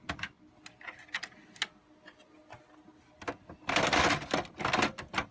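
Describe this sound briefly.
Irregular clicks, taps and rattles of hands handling metal and plastic parts inside an HP ProLiant DL360e Gen8 server chassis while seating a new motherboard.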